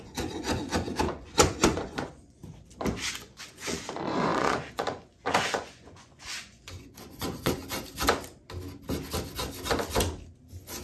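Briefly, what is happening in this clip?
Sharp vintage drawknife pulled through wood, shaving it off in quick repeated scraping strokes, with short pauses between runs of strokes.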